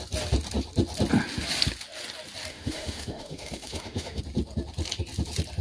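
A large metal coin scraping the coating off a scratch-off lottery ticket in quick, repeated short strokes.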